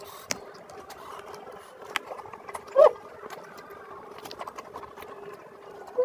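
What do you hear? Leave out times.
Close-miked eating.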